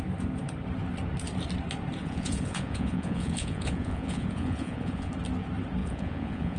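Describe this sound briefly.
Thin plastic film crinkling and crackling in small irregular clicks as fingers pick at and peel it off a gel air freshener's plastic casing.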